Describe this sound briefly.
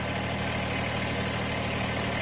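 Kubota BX2380 compact tractor's three-cylinder diesel engine running steadily at a low idle-like speed.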